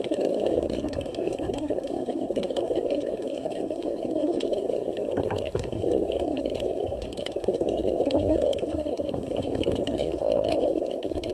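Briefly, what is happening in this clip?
Underwater noise picked up by a hydrophone: a repetitive pulsing hum that keeps going without a break, with irregular low thumps beneath it, the kind of repetitive noise heard just below the surface near the pier.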